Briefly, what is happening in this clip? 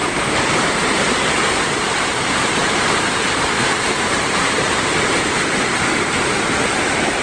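Muddy, swollen river in flood rushing across a road: a loud, steady, unbroken rush of water.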